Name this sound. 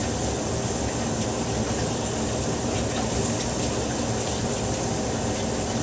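water tap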